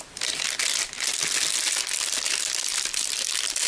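Clear plastic packaging crinkling as it is handled, a run of quick rustles and crackles that grows loudest just before the end.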